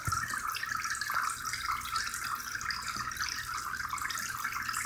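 Water trickling and splashing steadily in an indoor pond, a continuous crackly rush with no pauses.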